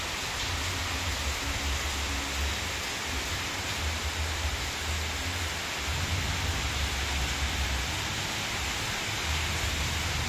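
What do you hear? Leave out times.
Heavy rain falling steadily: a dense, even hiss.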